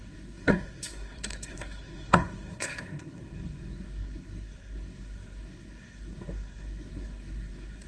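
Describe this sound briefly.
Steady low room hum.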